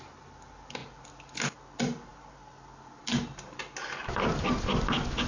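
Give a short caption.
Small sharp clicks and taps of steel on steel as the bracelet of a Rolex Milgauss is released from the case with a spring bar tool.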